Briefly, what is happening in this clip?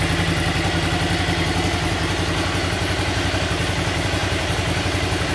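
Ducati Scrambler's air-cooled L-twin engine idling steadily in neutral.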